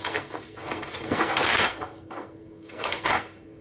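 Handling noises from an embroidery kit being sorted through by hand: short rustles and knocks, the loudest about one and a half seconds in and a shorter one near the end.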